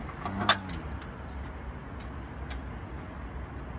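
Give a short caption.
A few light metal clicks and taps as bolts are fitted by hand under a car's battery tray bracket, over a steady low rumble.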